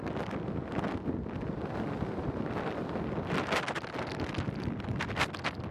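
Wind buffeting the microphone of a tandem paraglider in flight: a loud, continuous rush with uneven gusts.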